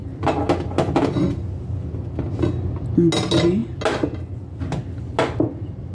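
Dishes knocking and clinking as a plate is set down on a rack and glass bowls are moved about: a series of separate knocks and clinks, with a longer clatter a little past halfway.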